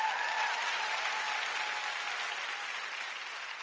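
Audience applause, loudest at the start and slowly fading away.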